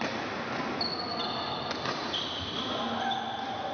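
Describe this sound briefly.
Badminton rally.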